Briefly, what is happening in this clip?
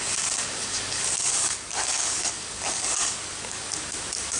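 Spatula scraping almond flour and powdered sugar through a fine metal mesh sieve: soft gritty swishes.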